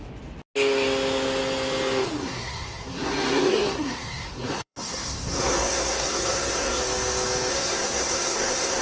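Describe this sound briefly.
Electric pressure washer running: a steady motor whine with the hiss of its water jet spraying an air-conditioner coil. The motor's pitch drops and climbs back a few times.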